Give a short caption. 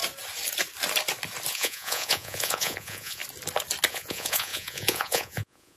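Hands squishing and stretching slime.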